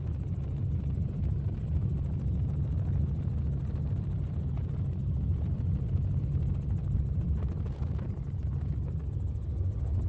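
Helicopter engine and rotor noise heard from inside the cabin in flight: a loud, steady, low drone with a fast even pulse from the rotor.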